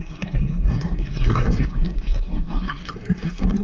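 Water lapping and sloshing against the hull of a small fishing boat, over an uneven low rumble with scattered small splashes; the sound cuts off abruptly near the end.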